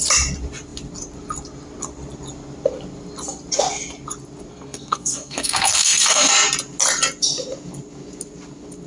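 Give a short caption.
Mouth sounds of someone eating fish by hand: chewing and lip-smacking, with occasional clinks on a glass plate.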